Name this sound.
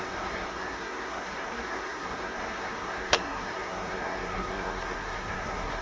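river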